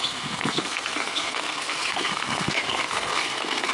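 Mountain bikes rolling over a rough gravel track: tyres crunching and the bike rattling in a stream of irregular clicks and knocks.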